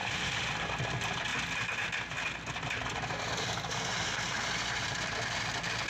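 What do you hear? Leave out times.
Wet concrete pouring into a rebar-caged footing form, a steady gritty rush of slurry and aggregate spattering over the steel bars and formwork.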